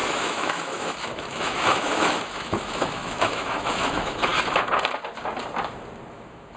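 Clear plastic wrapping crinkling and crackling as it is pulled off a large cardboard doll box, dying down about four and a half seconds in.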